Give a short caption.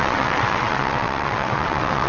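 Road traffic.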